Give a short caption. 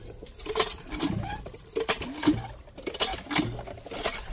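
Hand tube-well pump being worked at.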